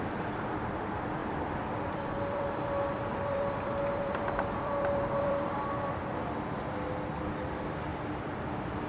Sounds of unknown professions, boza vendour
Boza is a drink of fermented wheat, its origins date back to quite long ago. by now not much more than an ottoman atavism, it is rare to hear somebody like this man passing thorugh the streets, vending a home made version from a big metal vessel and serving portions to people at their windows.